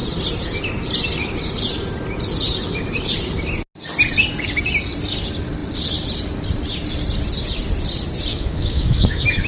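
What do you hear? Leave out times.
A dense morning chorus of many birds chirping and squawking without pause, quick high calls overlapping over a low rumble.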